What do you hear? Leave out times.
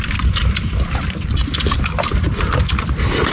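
Eating noises from several people eating raw sea urchin and rice with their hands: scattered small clicks and smacks, irregular and soft, over a light hiss.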